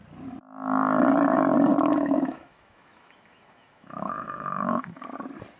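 Animal calls at a kill where lions are pulling down a Cape buffalo. A loud, drawn-out call starts suddenly about half a second in and lasts about two seconds, and a shorter, quieter call comes about four seconds in.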